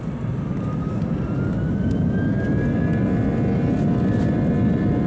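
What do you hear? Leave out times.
Jet airliner engines heard from inside the passenger cabin, spooling up for take-off.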